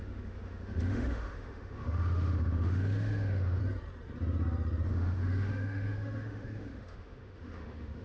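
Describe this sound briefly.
Motorcycle engine on the move, its pitch rising and falling as the throttle opens and closes.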